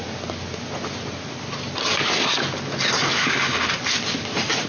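Fingers scratching and rustling sheets of textured paper: faint at first, then irregular bursts of scratchy rustling from about halfway through.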